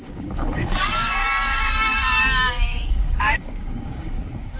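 Children's voices in a long, high, drawn-out call lasting about two seconds, followed by shorter cries near the end, inside a moving car with a steady engine and road rumble underneath.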